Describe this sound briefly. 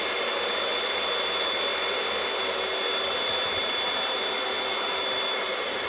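Electric hand mixer running at a steady speed, its beaters whisking eggs in a glass bowl, with a thin high motor whine over the whirr.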